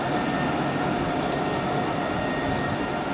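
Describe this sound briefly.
Alstom Citadis 402 tram running along its track.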